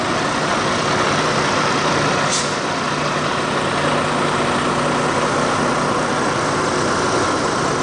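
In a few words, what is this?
semi truck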